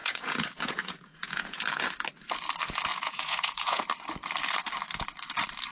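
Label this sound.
gas stove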